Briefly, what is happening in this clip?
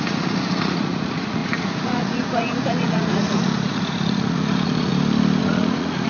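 Town ambience of road traffic and indistinct distant voices.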